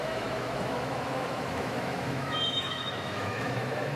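Steady din of a basketball game in a gymnasium hall: a continuous echoing wash of crowd and court noise over a low hum. About two and a half seconds in, a brief high whistle-like tone sounds for about a second.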